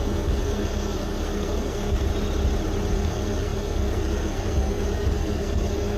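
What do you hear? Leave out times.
A car engine idling steadily.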